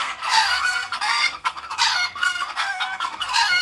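A flock of chickens calling loudly and excitedly, wavering calls following one another and overlapping almost without pause: the birds are agitated.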